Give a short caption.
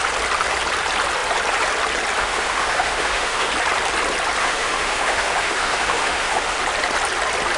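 Playback of a stereo XY field recording of outdoor ambience: a steady, even rushing noise with a low city rumble underneath, heard through mid-side processing that gives the sides a 2 dB boost to widen it.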